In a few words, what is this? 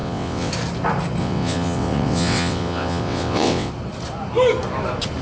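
catcher's mitt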